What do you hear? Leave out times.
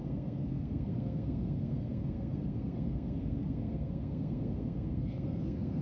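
Steady cabin noise inside a jet airliner in flight: a low rumble of the engines and airflow, heard from a window seat beside the wing.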